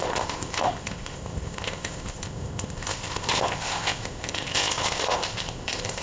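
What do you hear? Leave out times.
Unpacking noise: plastic wrap and foam packaging sheets crinkling and rustling as they are handled, with irregular knocks and taps of cardboard box parts.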